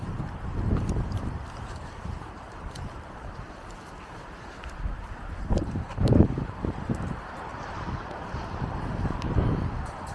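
Gusty wind buffeting a handheld camera's microphone: a low rumble that swells and fades, with the strongest gust a little past the middle. Faint footsteps on tarmac tick underneath.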